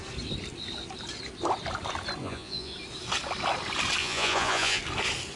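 Shallow muddy water sloshing and splashing as someone wades through it, in irregular bursts that are busiest about two and a half to four and a half seconds in.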